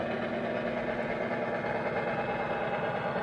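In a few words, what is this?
model locomotive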